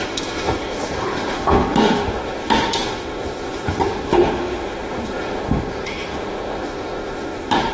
Rue Gabriel Péri, Saint-Denis, France - Outside Opticians, R. Gabriel Péri
This recording is one of a series of recording mapping the changing soundscape of Saint-Denis (Recorded with the internal microphones of a Tascam DR-40).